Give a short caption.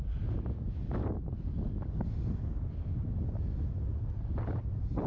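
Wind blowing on the microphone in a steady low rumble.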